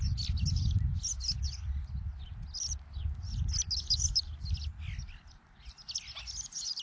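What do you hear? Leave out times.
A feeding flock of horned larks and Lapland longspurs giving many short, high calls in quick succession.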